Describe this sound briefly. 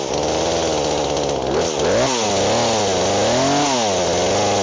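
Poulan Woodshark two-stroke chainsaw engine running while the throttle is feathered.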